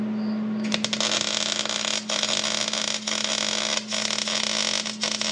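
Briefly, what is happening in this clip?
Shop machinery: a steady hum with faint regular beeps.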